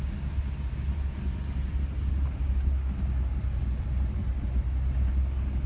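A car driving on an unpaved gravel road, heard from inside the cabin: a steady low rumble of engine and tyres.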